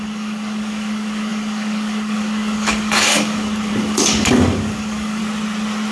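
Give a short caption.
Electric arc welding.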